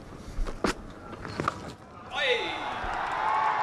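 A cricket bat strikes the ball with one sharp crack a little under halfway through. It is followed by a building wash of stadium crowd noise as the ball goes up for six.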